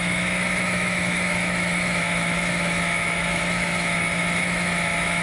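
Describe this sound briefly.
410 cubic-inch methanol V8 of a winged sprint car, heard from onboard, running hard at a steady high pitch.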